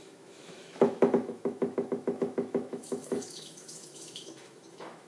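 Water being poured in the kitchen, going out in a quick run of about fifteen rhythmic glugs, followed by a short hiss of water.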